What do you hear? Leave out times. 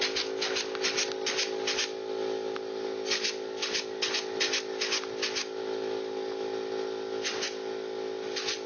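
Pneumatic clip gun firing again and again as it clamps wire clips onto welded wire mesh to join cage panels: sharp clicks in quick runs with short pauses, with air hiss. A steady droning tone runs underneath.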